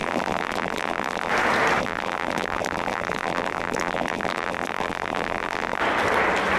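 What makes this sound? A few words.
applause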